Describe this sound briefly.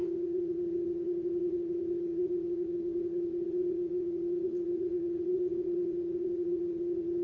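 A steady, unwavering single-pitch tone, a mid-low hum-like whine that holds the same pitch throughout.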